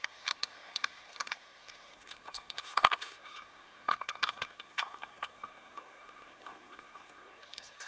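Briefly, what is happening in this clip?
Clicks and knocks of tools and plywood parts being handled.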